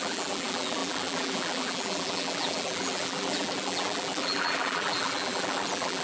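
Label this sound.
birds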